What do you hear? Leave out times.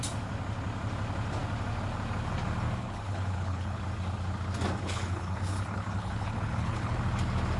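Heavy diesel engine of earthmoving equipment working.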